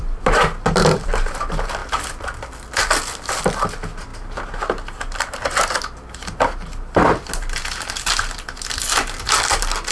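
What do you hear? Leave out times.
A trading-card hobby box being opened and its foil-wrapped pack torn open: irregular tearing and crinkling of foil wrapper and cardboard.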